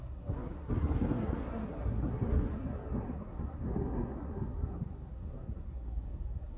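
Thunder rolling over the steady background noise of a storm. A loud rumble breaks in about half a second in, swells again around the middle, then eases off.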